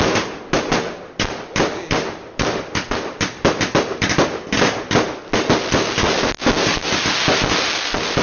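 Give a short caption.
A 50-shot consumer firework cake firing.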